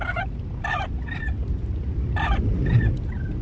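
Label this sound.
chicken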